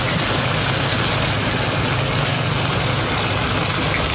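Chicken pieces sizzling in their own juices in a non-stick wok: a steady hiss with a few faint ticks and pops.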